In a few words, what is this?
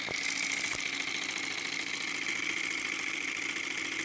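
model steam engine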